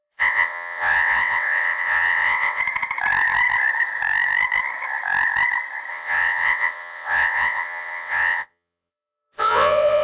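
A chorus of frogs croaking, a loud, continuous din of rapid pulsed calls that starts about half a second in and stops about a second before the end. Just before the end a wolf's howl begins, one long note that rises and then holds steady.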